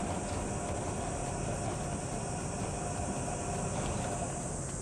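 AS ONE PM-001 benchtop pot mill rotator running, its white pot turning on the drive rollers with a steady rumble and rapid faint clicking.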